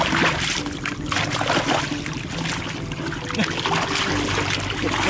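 Hands splashing and sloshing through shallow muddy canal water while groping in the mud for fish, in irregular repeated bursts.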